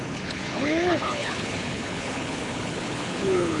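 Steady rushing of river water, with two short wordless voice sounds, one about a second in and one near the end.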